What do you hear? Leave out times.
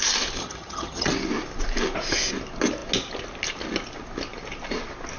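Close-miked eating sounds: wet chewing and slurping of creamy fettuccine alfredo, with forks clicking against the plate.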